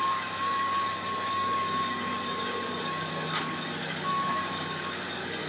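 A steady high-pitched tone holds for about four seconds while the CB radio is transmitting into the antenna beside the fluorescent tubes. It breaks off and comes back for about a second, with a single sharp crack just before the break. A vehicle engine idles underneath.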